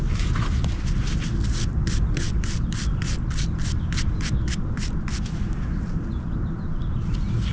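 A brush scrubbing dirt off a freshly dug relic in quick strokes, about three a second, in two runs: a long one starting about one and a half seconds in and a shorter one near the end.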